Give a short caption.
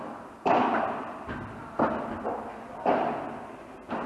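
Padel rally.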